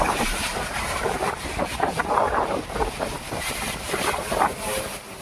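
Wind rushing and buffeting against the microphone through the open window of a moving car, in uneven gusts.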